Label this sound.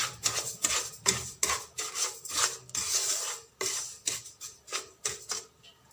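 spoon stirring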